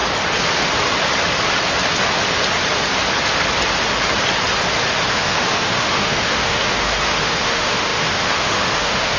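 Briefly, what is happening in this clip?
Steady rain, an even hiss with no separate drops or strokes standing out.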